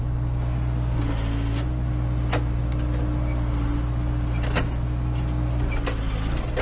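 Case 580 Super K backhoe's diesel engine running steadily, heard from inside the cab, its note dipping briefly twice as the backhoe works. Occasional sharp knocks come from the boom and bucket digging in frozen ground.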